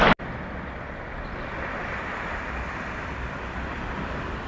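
Loud wind and water noise that cuts off suddenly about a third of a second in, then a steady, even hiss of wind and sea at the shore.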